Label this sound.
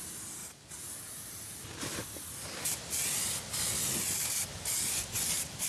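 spray paint can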